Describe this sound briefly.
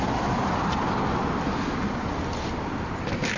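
Steady road-traffic noise.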